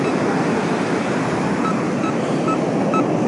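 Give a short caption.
Steady rush of ocean surf and wind.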